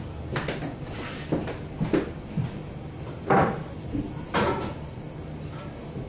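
Sparse knocks and clunks of a kitchen drawer and utensils being handled off to one side. The loudest knock comes about three and a half seconds in and another about a second later.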